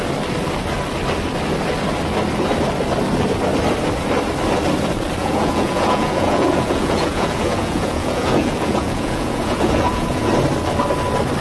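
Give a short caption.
UH-60 Black Hawk hovering low just overhead: a loud, steady rush of rotor downwash and engine noise, with a faint steady whine.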